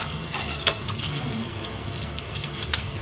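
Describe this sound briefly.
Aluminium foil crinkling and rustling in several bursts as it is peeled off rolled bread snacks.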